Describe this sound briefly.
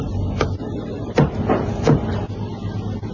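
Food-preparation clatter: scattered clicks and knocks of a knife and skewers on a cutting board.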